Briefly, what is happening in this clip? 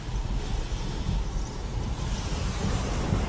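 Wind noise on the microphone mixed with tyre hiss from a car driving on rain-soaked pavement during a storm.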